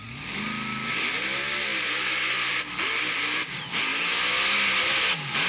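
2000 hp supercharged (blower) engine of a tractor-tyred mud-bog Jeep at full throttle, revving in repeated surges, its pitch climbing and falling several times as the Jeep launches and runs through the mud.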